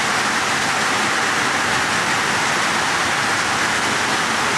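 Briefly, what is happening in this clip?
Fast-moving floodwater rushing past in a steady, unbroken torrent, mixed with heavy rain.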